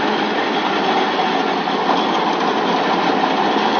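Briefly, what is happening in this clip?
Fortschritt E512 combine harvester running close up: a loud, steady mechanical clatter that holds level throughout.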